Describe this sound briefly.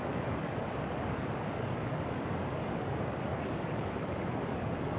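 Steady, loud rushing noise, even and unbroken throughout.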